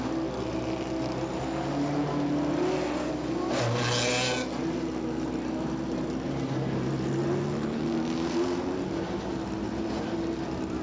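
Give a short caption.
Engines of several classic racing cars running at idle and being blipped, their revs rising and falling.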